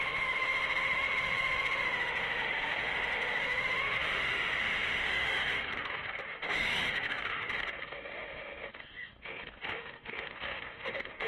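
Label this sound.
electric motor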